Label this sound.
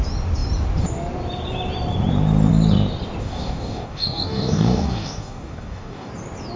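animal call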